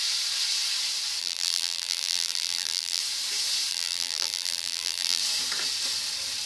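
Wet tomato and onion-garlic-chilli paste frying in hot oil in a steel kadhai: a steady sizzle with steam, while a metal spoon stirs it with a few light scrapes against the pan.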